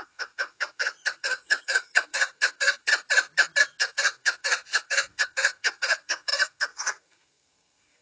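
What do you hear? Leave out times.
Chukar partridge giving its rally call.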